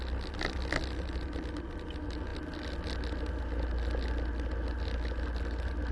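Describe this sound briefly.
Motorcycle engine running steadily while riding, recorded from a camera strapped to the bike, with wind rumble on the microphone.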